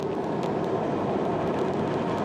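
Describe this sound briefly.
Steady running noise of a vehicle under way, with a few faint steady tones and scattered light clicks.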